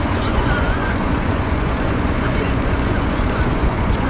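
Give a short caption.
Riding noise from a bicycle in motion: a steady rumble, with the bike's chain lock rattling as a run of faint ticks.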